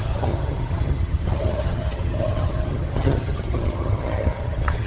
Ascolto il tuo cuore, città. I listen to your heart, city. Several chapters **SCROLL DOWN FOR ALL RECORDINGS** - “Posting postcards on May 1st at the time of covid19” Soundwalk
“Posting postcards on May 1st at the time of covid19” Soundwalk
Chapter LXII of Ascolto il tuo cuore, città. I listen to your heart, city.
Tuesday April 28th 2020. Walking to outdoor market and posting postcard, San Salvario district, fifty two days after emergency disposition due to the epidemic of COVID19.
Start at 11:23 a.m. end at h. 11:50 a.m. duration of recording 27’17”
The entire path is associated with a synchronized GPS track recorded in the (kml, gpx, kmz) files downloadable here: